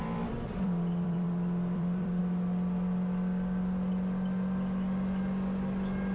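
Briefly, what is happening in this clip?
Mini race car's engine running hard under race acceleration.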